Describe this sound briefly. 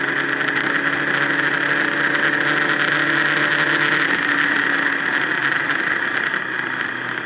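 Motorcycle engine running on the road under a steady rushing noise. The engine note drops and stays low for a while.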